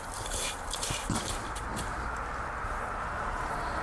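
A few light crackles and taps from handling an orchid's bare roots and picking old orchid bark and potting soil from them over a plastic bowl, all in the first second and a half, followed by faint steady background noise.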